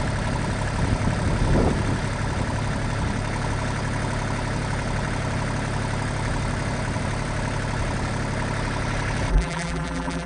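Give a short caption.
Lawn mower engine idling steadily.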